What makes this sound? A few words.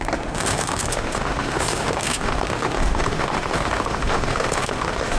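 rain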